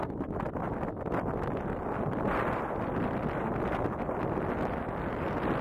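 Wind buffeting the microphone: a loud, steady, fluttering rush of noise, heaviest in the bass.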